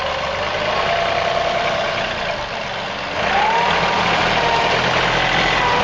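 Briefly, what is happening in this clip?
John Deere 2038R compact tractor's three-cylinder diesel running under load, with a whine that wavers up and down in pitch as it works.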